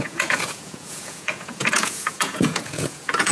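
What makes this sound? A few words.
handling noise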